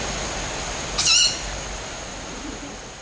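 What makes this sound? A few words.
owl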